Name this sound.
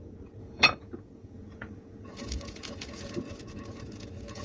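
frying pan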